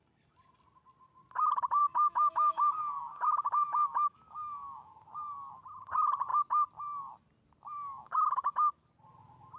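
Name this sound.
zebra dove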